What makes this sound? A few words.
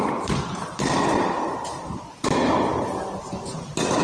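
tennis ball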